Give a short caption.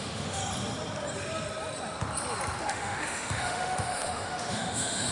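Indistinct chatter from spectators echoing in a gymnasium.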